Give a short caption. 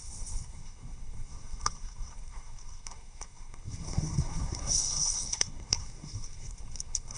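Underwater sound of a diver's breathing.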